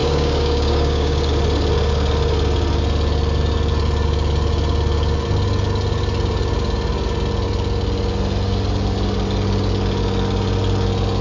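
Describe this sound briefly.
Antonov An-2's nine-cylinder, 1000 PS radial engine and four-blade propeller running steadily in flight, a continuous heavy drone. Its low pitch changes abruptly a few times.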